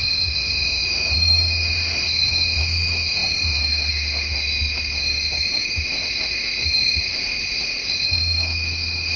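Night-time chorus of insects such as crickets, a steady high-pitched trilling in two layers that never breaks. A low hum comes and goes underneath.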